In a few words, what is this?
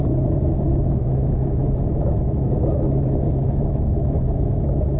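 outboard motor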